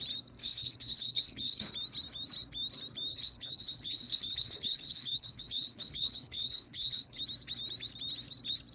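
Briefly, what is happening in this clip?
Nestlings begging to be fed.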